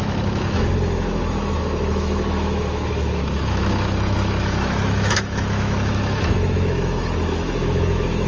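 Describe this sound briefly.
Side-by-side utility vehicle's engine running as it drives slowly along a woodland trail, heard from inside the cab.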